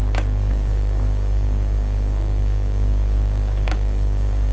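Steady low electrical hum on the recording microphone, with two short clicks from a computer mouse, one about half a second in and one near the end.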